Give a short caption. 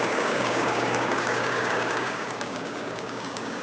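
Three-rail model train running on its track: a model diesel locomotive pulling model passenger cars, with a steady rattle of wheels on rail and a constant low hum. The sound rises and falls as the train circles, grows louder as it comes close.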